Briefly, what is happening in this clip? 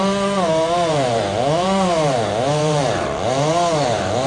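Chainsaw cutting through a wooden utility pole lying on the ground.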